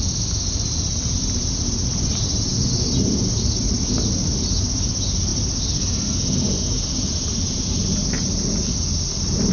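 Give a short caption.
Steady high-pitched insect chorus, unbroken throughout, over a low background rumble.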